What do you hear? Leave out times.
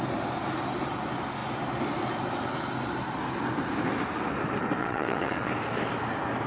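Propane fire pit table's stainless-steel burner running at full flame, giving a steady rushing noise with a low hum beneath it.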